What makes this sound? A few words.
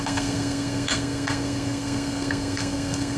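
hand tool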